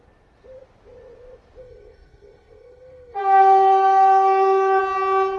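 A train horn sounds about three seconds in, one loud held tone for about two and a half seconds that then fades. Before it, faint bird calls.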